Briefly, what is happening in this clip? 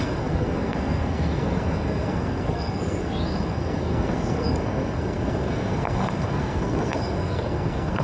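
Woodland ambience: short, high bird chirps scattered throughout over a steady low rumble, with a few crackles and rustles of dry leaves.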